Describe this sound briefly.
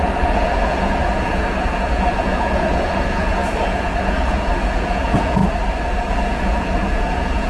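German subway (U-Bahn) train running: a steady rumble with a band of whine from the running gear, broken by a couple of brief knocks.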